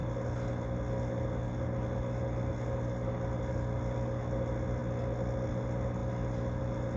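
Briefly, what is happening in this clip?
Aquarium pump motor humming steadily, a low hum with several steady higher tones over it.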